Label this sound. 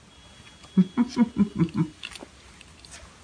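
cat chewing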